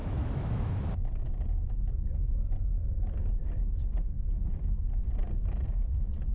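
Wind and surf noise on the microphone that cuts off abruptly about a second in. It gives way to a moving vehicle's low road rumble, heard from inside, with frequent small clicks and rattles.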